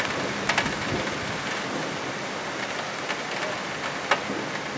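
Rain falling steadily as an even hiss, with scattered sharp taps of drops; the loudest tap comes about four seconds in.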